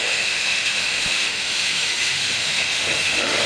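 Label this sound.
toy train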